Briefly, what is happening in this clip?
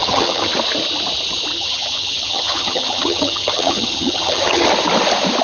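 Kayak being paddled upstream.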